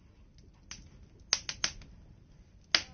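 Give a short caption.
Wood fire crackling: irregular sharp pops and snaps from the burning firewood, sometimes several in quick succession, over a faint low background.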